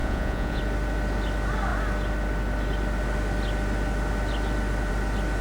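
Steady low electrical hum with a few thin, constant whine tones over it, and faint short high chirps scattered through at irregular intervals of about half a second to a second.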